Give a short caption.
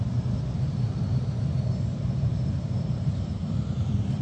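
Steady low rumble in the background.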